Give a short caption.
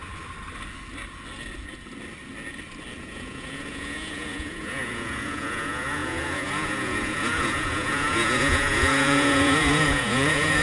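1989 Suzuki RM250 single-cylinder two-stroke motocross bike heard from on board, its engine revving up and down as it is ridden hard through the gears.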